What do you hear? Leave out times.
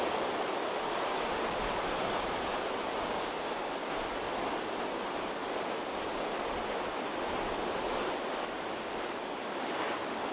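Heavy storm surf breaking on a rocky shore: a continuous, steady rush of waves, with wind blowing over it.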